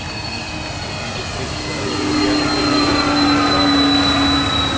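Radio-controlled model Avro Lancaster's motors and propellers whining as it flies past overhead. The sound grows louder about two seconds in, peaks as the plane passes over, and its high tone falls slightly in pitch.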